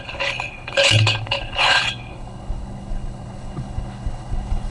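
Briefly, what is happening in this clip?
Metal fence post being driven into the ground by hand.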